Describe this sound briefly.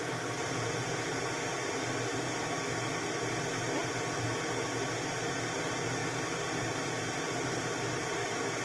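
Pansit noodles sizzling steadily in a frying pan, over a steady background hum.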